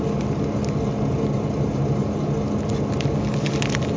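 Steady low hum, typical of a refrigerated display case, with a few brief crinkles and clicks of a plastic-wrapped bread package being handled.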